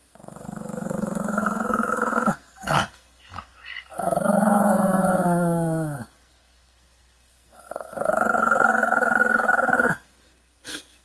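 A Pomeranian growling in three long, drawn-out growls, the middle one falling in pitch as it ends, with short sharp sounds between them.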